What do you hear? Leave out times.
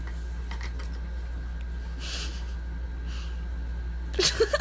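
Steady low room hum with little else.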